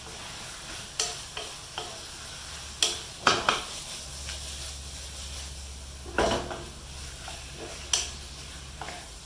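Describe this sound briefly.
Beef, tofu and kimchi sizzling steadily in a nonstick wok.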